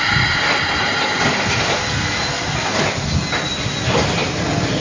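Slam-door electric multiple unit train rolling slowly along a platform: a steady running noise with a high whine, and a few clicks of the wheels over rail joints.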